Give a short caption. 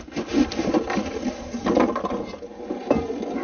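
Hands handling the packaging of a propeller kit: plastic and paper crinkling and rustling.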